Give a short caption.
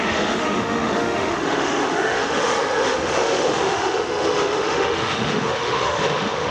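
Jet engines of an easyJet Airbus A319 passing low overhead on final approach, a steady, loud rushing noise with a faint high whine.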